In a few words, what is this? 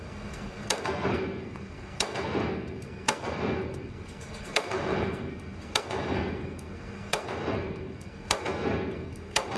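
pistol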